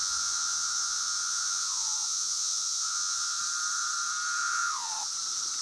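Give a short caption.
Brood X periodical cicadas: a steady high-pitched chorus throughout.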